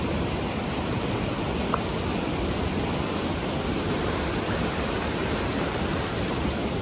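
Glacier-fed mountain river rushing, a loud, steady wash of water noise.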